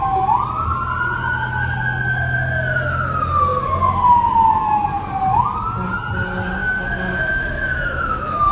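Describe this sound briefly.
Fire truck siren on a slow wail: the pitch rises.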